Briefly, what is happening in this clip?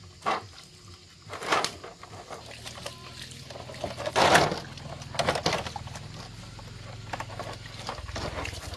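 Water from a garden hose splashing onto plastic motorbike body panels as they are washed, in irregular bursts with short knocks of the panels being handled.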